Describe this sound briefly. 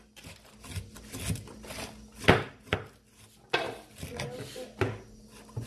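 Large kitchen knife shredding cabbage on a wooden cutting board.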